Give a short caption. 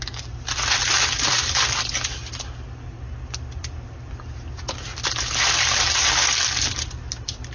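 Plastic packaging crinkling as it is handled, in three bouts with small clicks between them, over a low steady hum.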